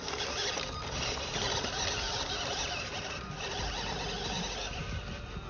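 Small 180-size brushed motor and plastic gearbox of a FAYEE FY003 1/16 RC truck whirring as it drives over dirt and loose stones, the whine wavering in pitch with the throttle.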